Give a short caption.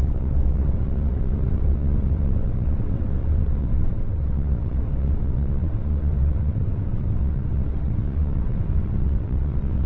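Car driving at a steady pace: an even low rumble of tyre and engine noise that doesn't change.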